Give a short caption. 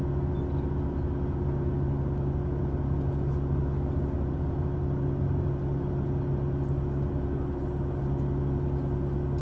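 Caterpillar haul truck's diesel engine running at a steady speed while its tray is raised to dump ore, with scattered light ticks and rattles.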